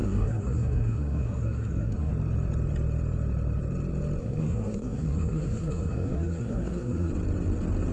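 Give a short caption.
Yamaha Aerox 155 scooter's single-cylinder four-stroke engine running under way, its pitch rising and falling again and again as the throttle is opened and eased through the ride.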